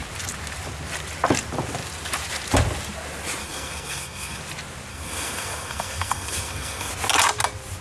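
Gear and a rifle handled at a pickup truck: scattered knocks and clicks, a heavier thump about three seconds in, and a quick run of sharp clacks near the end.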